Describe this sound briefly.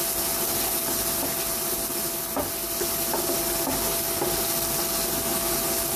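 Chopped onions and curry leaves sizzling in oil in a nonstick frying pan while a wooden spatula stirs them.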